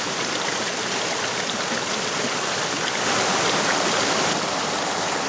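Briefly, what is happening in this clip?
Small forest creek cascading over rocks and fallen logs.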